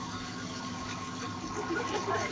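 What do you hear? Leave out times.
A steady trickle of running water in a small tiled washroom.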